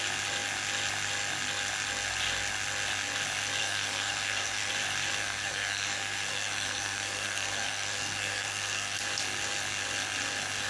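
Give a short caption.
Small electric diaphragm water pump running.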